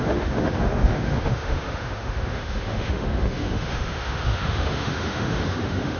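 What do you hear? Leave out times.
Wind buffeting the phone's microphone with a steady low rumble, over the hiss of small waves washing onto the sand.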